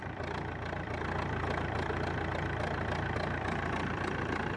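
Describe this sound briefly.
Massey Ferguson 165 tractor's four-cylinder diesel engine being cranked over by the starter in a cold start after glow-plug preheating.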